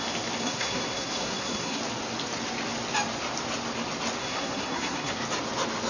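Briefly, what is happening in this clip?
A dog panting, winded from rough wrestling play, with small irregular clicks and rustles over a low steady hum.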